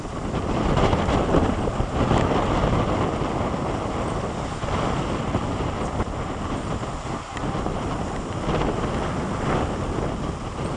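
Strong typhoon wind buffeting the microphone, a rough rumbling noise that rises and falls in gusts, with two brief lulls.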